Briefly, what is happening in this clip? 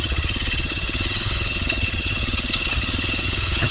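Enduro dirt bike's engine running under the rider over a rough trail, its pitch rising and falling now and then, with a steady high whine. Wind rumble and frequent knocks from the bumps come through the on-bike microphone.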